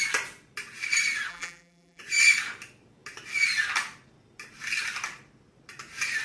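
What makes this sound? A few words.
fork scraping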